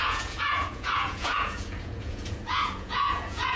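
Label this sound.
pet animal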